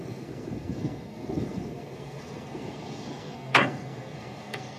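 Steady low background rumble, with one sharp clank about three and a half seconds in from a footstep on the metal gangway grating.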